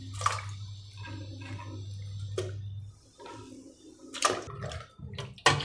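Pieces of raw ash gourd dropped one after another into lime water in a steel pot, making several separate splashes.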